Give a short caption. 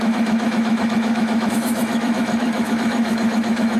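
Milling machine face-milling a metal block with an indexable-insert face mill: a steady mechanical cutting sound with a strong low hum.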